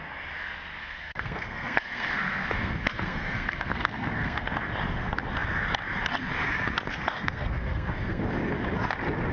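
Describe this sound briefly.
Ice hockey skates scraping and carving the ice, with sticks clicking on the puck, heard from a player's helmet camera with air rushing over the microphone.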